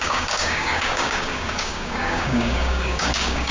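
Irregular sharp knocks and clicks, a few close together about half a second in and another cluster near the end.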